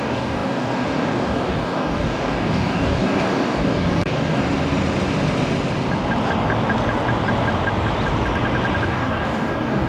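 City street traffic: cars passing and a steady traffic hum. About six seconds in, a rapid high-pitched pipping starts and keeps going.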